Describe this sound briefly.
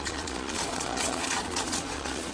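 Foil wrapper of a trading-card pack crinkling and tearing as it is opened by hand, in an uneven run of sharp clicks and rustles.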